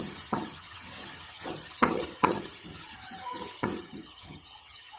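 Wooden spatula stirring shallots, tomato masala and garlic cloves in a metal kadai: scrapes and knocks against the pan, two sharp knocks about two seconds in, over a steady sizzle that carries on alone after about four seconds.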